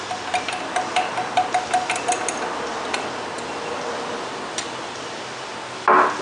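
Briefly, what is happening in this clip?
Dip pen nib clinking against the inside of a glass ink bottle while being dipped.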